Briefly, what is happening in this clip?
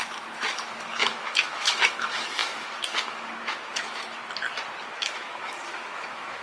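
Close-miked eating sounds.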